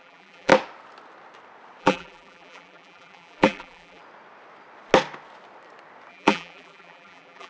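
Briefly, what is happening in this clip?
Wood being chopped by hand.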